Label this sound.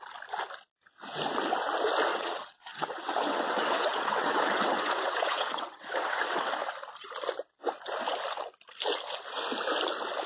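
river water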